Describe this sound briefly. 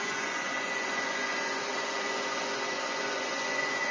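Tecnolegno TGL 640 edge-banding machine running, its electric motors making a steady whine with several constant tones.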